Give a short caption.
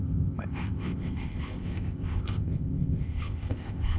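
Fishing reel working as a hooked fluke is fought on the line.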